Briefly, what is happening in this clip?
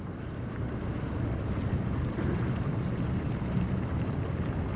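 Low steady drone of a ship's engine, with wind noise on the microphone.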